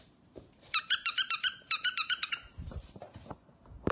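A squeaky toy squeaked in a quick run, about eight high squeaks a second for a second and a half. A few dull thuds and a sharp knock follow near the end.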